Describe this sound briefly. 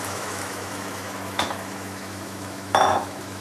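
Tomato purée sizzling as it fries in hot oil with the onions in a pan, steady throughout. A steel slotted spoon stirring it knocks against the pan a few times.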